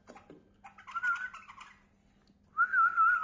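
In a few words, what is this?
bulbul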